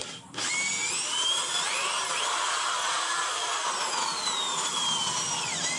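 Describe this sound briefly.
Electric hand drill boring pin holes through a hardwood knife-handle scale, guided by the holes in the steel blade.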